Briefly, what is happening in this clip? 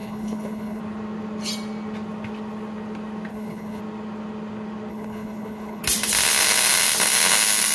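MIG welder arc welding a steel caliper bracket onto an axle tube.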